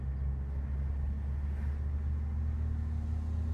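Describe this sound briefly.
Steady low drone of a moving vehicle's engine and road noise, heard from inside the cabin.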